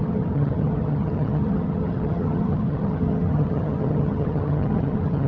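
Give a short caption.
An MTR M-train electric multiple unit pulling out of the platform past the screen doors: a steady rumble of wheels on rail with a low electric hum from its traction equipment.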